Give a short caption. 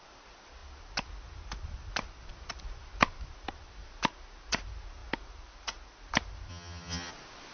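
About twenty sharp knocks of a blade chopping into a green branch on a birch stump, spaced irregularly.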